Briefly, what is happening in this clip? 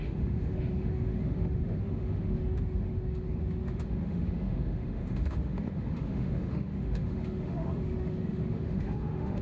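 Cabin noise of an Airbus A321-231 taxiing, its IAE V2500 engines at low power.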